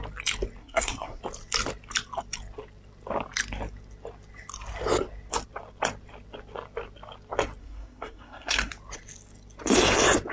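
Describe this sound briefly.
Close-miked biting and chewing of sauce-braised lamb ribs, meat pulled off the bone by mouth: irregular wet smacks and sharp clicks, with a few louder, longer bites.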